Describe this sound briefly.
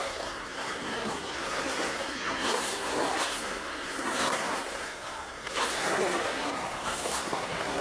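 Steady rushing of wind and river water on a shoreline.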